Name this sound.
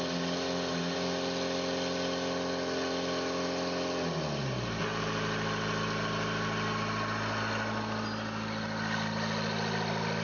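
diesel engine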